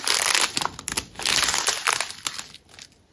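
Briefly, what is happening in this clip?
Small clear plastic bags of resin diamond-painting drills being handled and shuffled, crinkling in repeated irregular bursts with short pauses between.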